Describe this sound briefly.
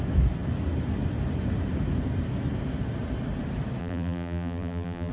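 Cabin noise of an Embraer ERJ-145 on its takeoff run and climb-out: its rear-mounted turbofans run at takeoff power over loud runway rumble.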